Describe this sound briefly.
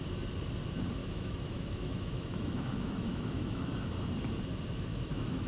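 Floatplane's engine and propeller droning steadily in cruising flight, heard from inside the cabin.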